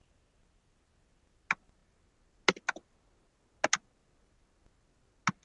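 Sharp clicks at a computer: a single click, then two quick pairs, then three in quick succession, followed by a brief faint hiss.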